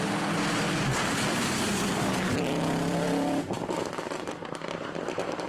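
Rally car engine at full throttle on a wet tarmac stage, changing up twice. It lifts off about three and a half seconds in, leaving a loud hiss of tyre spray and a few sharp cracks as the car pulls away.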